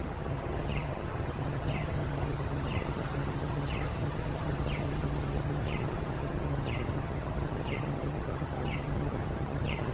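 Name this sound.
chirp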